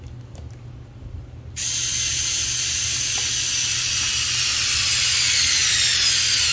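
Cordless drill driving a screw into a desk frame: the motor starts about one and a half seconds in and runs without a break for about five seconds, its pitch falling steadily as the screw tightens.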